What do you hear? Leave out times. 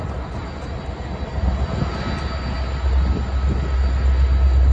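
Norfolk Southern diesel locomotive running with a steady low rumble.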